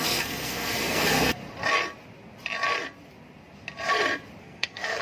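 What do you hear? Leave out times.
Flat hand file rasping back and forth across a rivet head clamped in a steel bench vise.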